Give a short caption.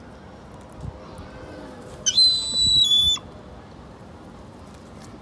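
A young gull giving two high, thin whistling calls, each dropping slightly in pitch.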